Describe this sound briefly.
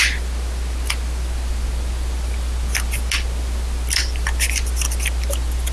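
Magic: The Gathering cards being shuffled and handled on a playmat.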